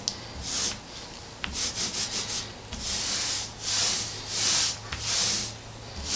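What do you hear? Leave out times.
Small paint roller rolling wet topside paint onto a boat hull, back and forth.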